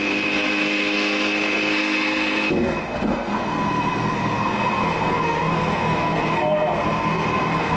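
Honda CB900F Hornet's inline-four engine running steadily as the motorcycle cruises along a road. About two and a half seconds in it cuts to the same engine idling steadily in a garage.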